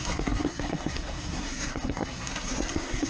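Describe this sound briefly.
Mountain bike riding fast down a dry dirt and gravel trail: wind buffeting the camera microphone, tyres rolling over loose dirt, and the bike rattling and knocking over bumps.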